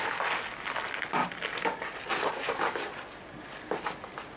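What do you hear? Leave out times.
Scissors snipping open a plastic mailer.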